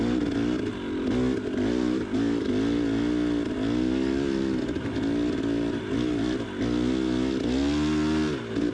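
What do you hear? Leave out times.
2019 KTM 300 XC single-cylinder two-stroke dirt bike engine, revving up and down again and again as the throttle is worked on a trail.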